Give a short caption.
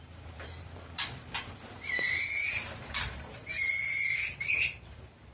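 White-rumped shama (murai batu) calling.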